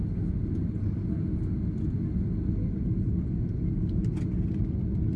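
Airliner cabin noise while taxiing: a steady low rumble of the jet engines at taxi idle and the wheels rolling on the taxiway, heard from inside the cabin, with a couple of faint clicks.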